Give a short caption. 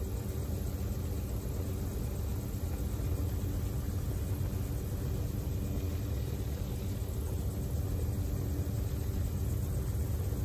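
Helicopter in flight, heard from inside the cabin with the doors off: a loud, steady drone of rotor and engine with a deep rumble and wind rushing past the open doorway.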